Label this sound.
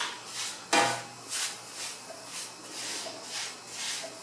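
brush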